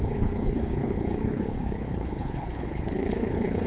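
A 1978 Yamaha YZ80 two-stroke dirt bike engine idles with a slightly wavering note. About two and a half seconds in, another dirt bike's engine grows louder and higher in pitch as it rides up.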